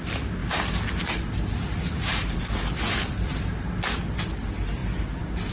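A leather long wallet being handled over tissue paper: soft paper and leather rustles, with two sharp clicks, about a second in and again about three and a half seconds in.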